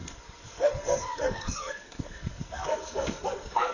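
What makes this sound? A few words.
puppy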